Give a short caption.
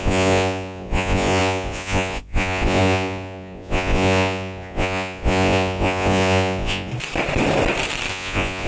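Fireworks and firecrackers going off in quick succession.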